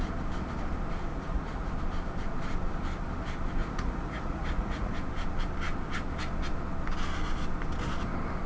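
Thin paintbrush dabbing and stroking paint onto paper, a run of short, soft scratchy ticks that is thickest from about two and a half to seven and a half seconds in. A low steady hum runs underneath.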